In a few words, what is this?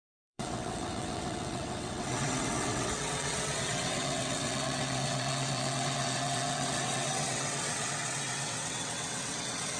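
diesel engine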